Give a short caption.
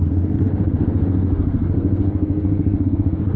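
Honda CBR150R's single-cylinder engine running under a rider.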